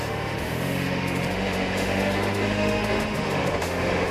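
Yamaha Sniper 150 motorcycle's single-cylinder four-stroke engine running under way, with heavy wind rush over the camera. The engine note steps up in the first second and a half, then holds steady.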